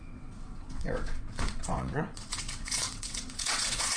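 Wrapper of a pack of hockey cards crinkling and tearing as it is ripped open, the crackle starting about halfway through and loudest near the end.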